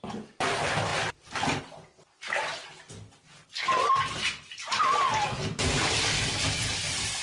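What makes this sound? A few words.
shower sprayer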